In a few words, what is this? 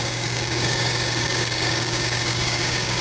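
wood lathe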